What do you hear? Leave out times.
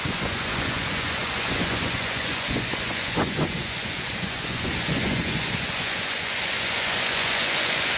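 Water pouring over a dam spillway and crashing into the pool below, a steady, even rush of falling water, with uneven low buffeting from wind on the microphone.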